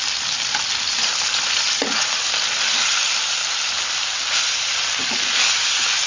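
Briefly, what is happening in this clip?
Minced meat sizzling in hot oil in a wok. A metal spatula scrapes and clacks against the wok at irregular intervals as the meat is stirred and broken up.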